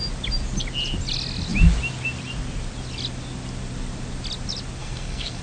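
Tree swallows giving short high chirps and twitters, with a quick run of short falling notes about one and a half seconds in and scattered chirps after. A low rumble lies underneath, and a single low thump, the loudest sound, comes about one and a half seconds in.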